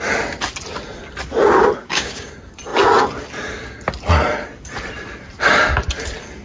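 A person breathing hard while climbing stairs: about six loud, heavy breaths, spaced a second or so apart, with a few low thumps of footsteps on the concrete steps.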